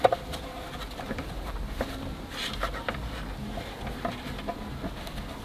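Scattered light clicks and metallic taps of a hex key and spanner against the car body as the rusted fuel filler flap hinge is unbolted and worked free, with one sharper click just after the start.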